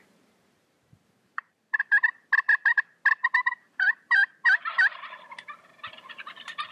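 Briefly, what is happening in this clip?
Rio Grande wild turkeys gobbling.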